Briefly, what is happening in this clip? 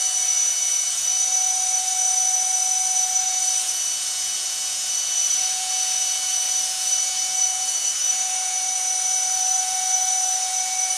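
Ryobi 18V ONE+ battery-powered air compressor running steadily with a high, even whine while it inflates an inflatable stand-up paddleboard.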